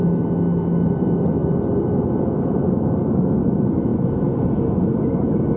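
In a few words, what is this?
aircraft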